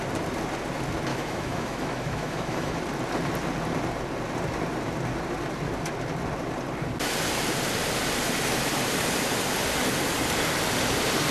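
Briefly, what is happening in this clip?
Vehicles driving through deep floodwater in heavy rain: a steady rushing noise of downpour and tyres throwing up spray.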